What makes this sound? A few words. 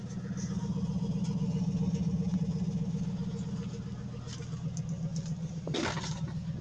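truck engine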